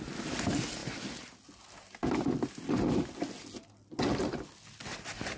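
Dry straw crunching and rustling as a person shifts and settles on it, in several rough bursts, the loudest about two and a half seconds in.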